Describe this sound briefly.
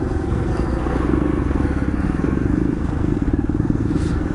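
Bajaj Pulsar 125's single-cylinder engine running steadily at low speed as the bike rolls slowly, heard from the rider's helmet.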